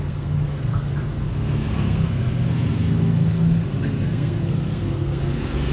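A low, steady motor hum that grows slightly louder over the first few seconds.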